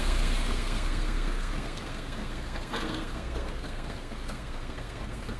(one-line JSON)
{"title": "南島金崙診所, Jinlun, Taimali Township - rain", "date": "2018-04-13 19:26:00", "description": "rain, traffic sound, Village Message Broadcast Sound\nBinaural recordings, Sony PCM D100+ Soundman OKM II", "latitude": "22.53", "longitude": "120.96", "altitude": "41", "timezone": "Asia/Taipei"}